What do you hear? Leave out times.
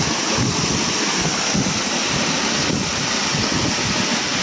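Waterfall pouring onto rocks and into a plunge pool: a steady, loud rush of falling water.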